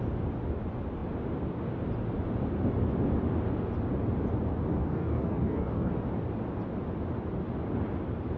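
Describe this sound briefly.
Erupting volcanic fissure giving off a steady low roar, swelling and easing slightly in loudness.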